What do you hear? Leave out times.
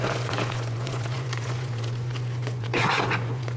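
Hands squeezing and crumbling reformed gym chalk, with crunchy, gritty rustles in about five short bursts. A steady low hum runs underneath.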